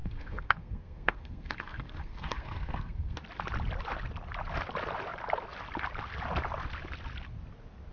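Someone wading through shallow sea water: splashing and sloshing that starts about one and a half seconds in and stops shortly before the end, after a few sharp clicks. A low rumble runs underneath.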